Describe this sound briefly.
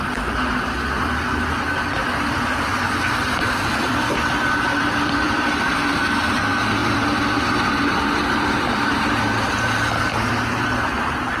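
Steady machine hum with a faint high whine, broken by a few sharp clicks and knocks.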